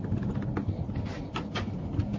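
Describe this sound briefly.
Screwdriver and fingertips on a laptop's plastic bottom cover as its screws are driven back in: faint, irregular light clicks and taps.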